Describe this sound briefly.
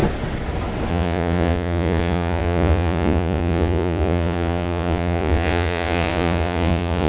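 Washington Metro rail car running at speed, heard from inside the car: a steady, loud rumble of the wheels on the rails.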